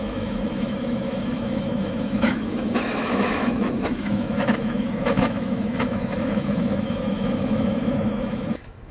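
Handheld butane canister torch running with a steady, loud hissing flame as it is held to charcoal briquettes and rice husk in a grill's charcoal basket to light them. The torch sound stops suddenly about eight and a half seconds in.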